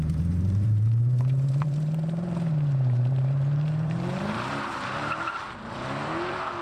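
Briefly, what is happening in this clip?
2011 FPV Falcon GS's supercharged 5-litre V8, through its X-Force exhaust, pulling away hard: the engine note rises and drops again and again through the gear changes.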